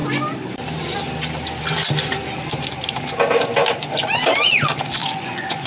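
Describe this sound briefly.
Protective plastic film crackling as it is peeled off a laminate panel, with scattered clicks and knocks of handling.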